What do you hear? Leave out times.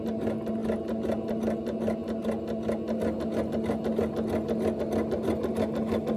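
Singer Starlet electric sewing machine stitching a wide zigzag: a steady motor hum with rapid, even needle strokes.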